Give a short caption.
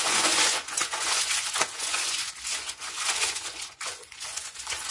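Aluminium foil crinkling and rustling as it is gathered up and scrunched closed by hand into a parcel.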